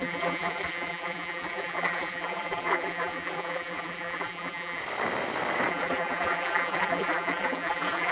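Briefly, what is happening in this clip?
Wind rushing over the microphone while a motorcycle runs underneath, as heard when riding.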